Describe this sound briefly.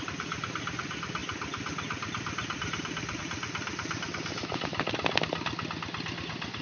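Kubota hand tractor's single-cylinder diesel engine running steadily under load while plowing a rice paddy, with a rapid even knock.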